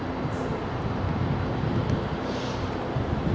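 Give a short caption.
Steady outdoor rumble with wind on the microphone and a faint, intermittent low hum from distant traffic or machinery.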